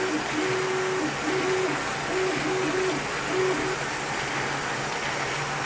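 Small motor-driven 3D-printed model Ford flathead V8 running, a steady whir with a low hum. For the first four seconds a broken pattern of two low alternating tones sounds over it, then stops.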